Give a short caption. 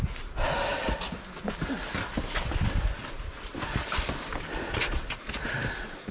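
A hiker scrambling on sandstone: irregular footfalls, scuffs and knocks.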